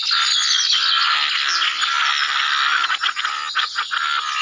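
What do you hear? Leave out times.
Pond frogs croaking in a dense, continuous chorus.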